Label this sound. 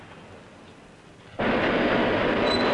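forge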